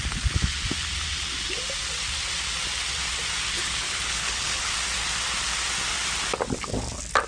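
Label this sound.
eating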